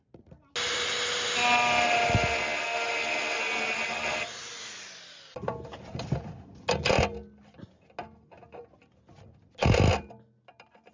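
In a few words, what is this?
cordless drill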